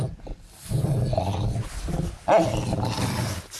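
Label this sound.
dog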